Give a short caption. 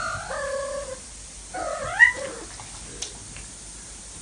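Female cat in heat calling.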